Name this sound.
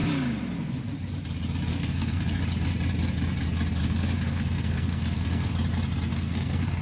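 car engine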